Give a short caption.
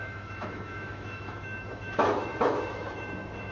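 Tank cars of a freight train rolling slowly past on the rails, with wheel clicks, a steady high whine and a low steady hum.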